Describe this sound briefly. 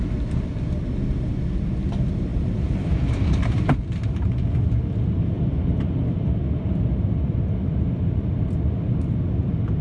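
Low, steady rumble of a Boeing 787-10 rolling out on the runway after landing, heard inside the cabin.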